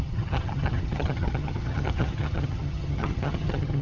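Wind buffeting the microphone as a steady low rumble, with irregular clicking rattles from a bicycle riding over a cracked concrete lane.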